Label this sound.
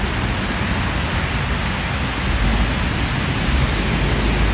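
rain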